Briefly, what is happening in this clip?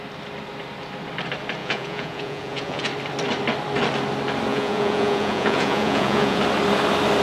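Diesel engine of a compact wheel loader fitted with a snow-plough blade, running steadily and growing louder as it approaches on a slushy street.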